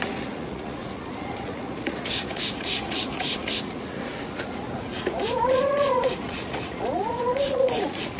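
Domestic cat yowling twice, two long drawn-out calls that rise and then fall, about five and seven seconds in, as it is held down for wound treatment. Before that comes a quick run of short hissing sounds.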